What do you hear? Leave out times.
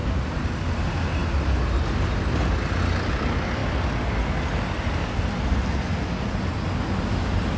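Road traffic: a steady low rumble.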